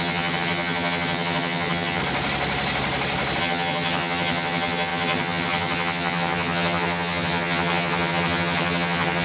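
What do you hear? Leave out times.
Large sawmill band saw running steadily as its blade rips lengthwise through a teak log.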